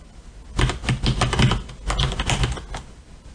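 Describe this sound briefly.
Typing on a SteelSeries 6Gv2 mechanical keyboard with Cherry MX Black linear switches.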